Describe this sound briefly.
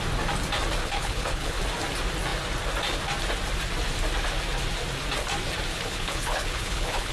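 Steady rain falling on leafy shrubs, with single drops landing as sharp clicks throughout over an even hiss, and a low rumble underneath.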